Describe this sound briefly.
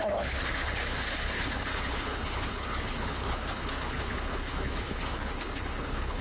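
Concrete conveyor truck running steadily under load, with a constant low engine hum and wet concrete pouring from the conveyor's discharge tube onto the slab.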